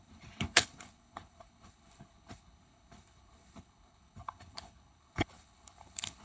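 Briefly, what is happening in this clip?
Clear hard plastic case being fitted onto a MacBook Air: scattered sharp clicks and taps as the shell snaps onto the aluminium body.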